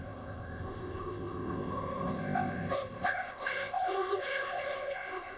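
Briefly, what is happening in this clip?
A tune of held, horn-like notes changing pitch in steps, over the rumble of passing tractors.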